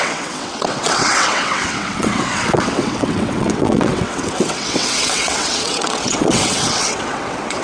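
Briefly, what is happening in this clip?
BMX bikes riding a concrete skatepark: tyres rolling over the concrete, with several sharp knocks of bikes hitting the concrete.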